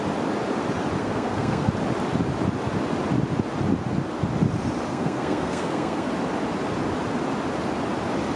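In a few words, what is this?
wind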